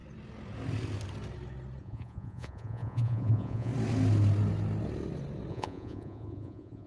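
A motor vehicle passing by: its engine hum and road noise swell to a peak about halfway through, then fade away. Two sharp clicks come through, one about two and a half seconds in and one about five and a half seconds in.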